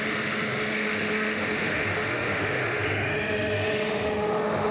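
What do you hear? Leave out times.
Heavy snow-clearing machinery engine running with a steady, continuous drone.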